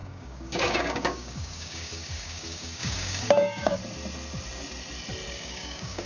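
Raw potato strips sliding and rustling out of a stainless-steel bowl into a plastic air-fryer basket about half a second in, then a sharp clank with a short metallic ring from the steel bowl about three and a half seconds in, and a few light knocks later, over a steady hiss.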